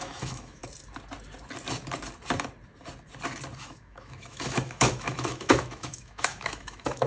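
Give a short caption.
A GoPro Enduro battery pack being unpacked by hand: irregular clicks, taps and rustling of the packaging.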